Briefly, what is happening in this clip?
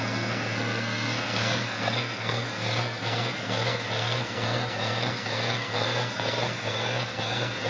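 A farm-stock diesel tractor pulls a weight-transfer sled at full throttle, its engine a loud, steady drone.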